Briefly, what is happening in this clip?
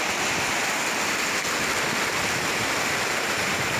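Fast river water rushing and splashing over boulders: a steady, loud rush of white water.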